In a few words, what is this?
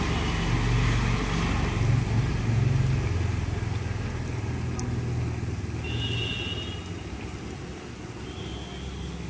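rumble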